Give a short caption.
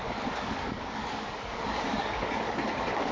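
Train horn on the locomotive of a superfast express sounding a short blast.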